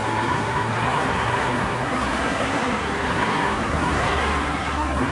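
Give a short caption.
Steady road traffic: cars driving past one after another, with engine and tyre noise.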